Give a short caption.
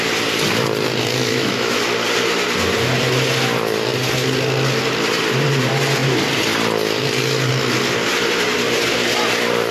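Engines of stunt vehicles circling the wall of a well-of-death arena, running loud and continuously with the revs rising and falling over and over.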